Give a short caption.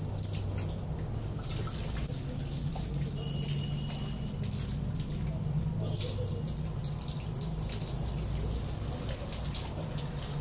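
Water running from an outdoor tap and splashing as a bunch of green vegetable stalks is rinsed by hand under it.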